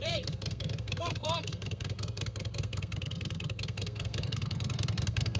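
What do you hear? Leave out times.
Harley-Davidson air-cooled V-twin motorcycle engine idling with its lumpy beat.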